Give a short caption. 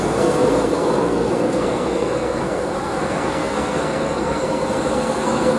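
Heavy diesel trucks driving past one after another, engines running steadily.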